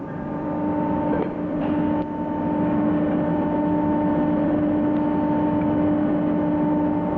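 Bar and pipe shear running idle with a steady hum, its drive running on between cuts. A few short metal clicks come in the first two seconds.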